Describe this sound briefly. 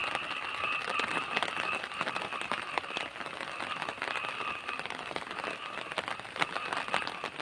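Night chorus of frogs and insects: steady high trilling.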